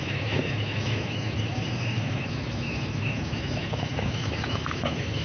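Insects chirring steadily in one high, even band, with a few faint soft ticks.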